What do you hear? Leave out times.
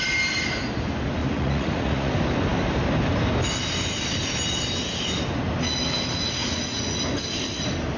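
Autorack freight cars of a Norfolk Southern train rolling past: a steady rumble of wheels on rail.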